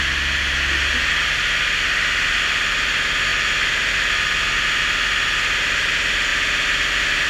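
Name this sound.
tractor engine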